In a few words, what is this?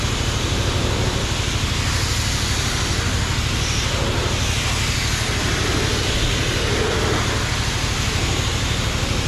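pressure washer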